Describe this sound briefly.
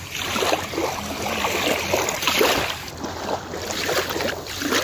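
Small waves lapping on a sandy lake shore, an uneven splashing wash with wind buffeting the microphone.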